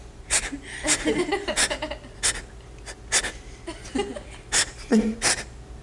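A man mimicking sobbing: a string of short, sharp sniffs and gasping breaths, with brief whimpers about a second in and again near five seconds.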